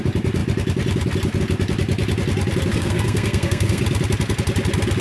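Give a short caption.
Off-road buggy's engine idling, a loud, steady, fast pulse.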